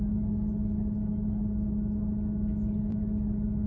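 Northern Class 158 diesel multiple unit heard from inside the carriage: the train's diesel running with a steady, even hum. There is a single short click about three seconds in.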